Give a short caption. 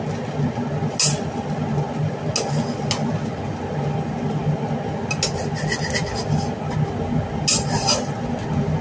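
A spatula scraping and tapping against a non-stick pan now and then as an omelette is worked in it.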